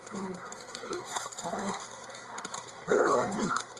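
Two dogs play-fighting, growling in short, irregular bouts, the loudest bout a little past the middle.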